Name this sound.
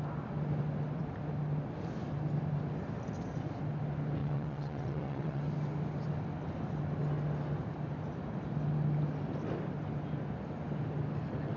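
ship engine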